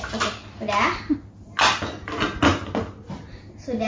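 Brief child's voice sounds, then two sharp knocks from kitchenware being handled, a bowl and spoon, about a second apart.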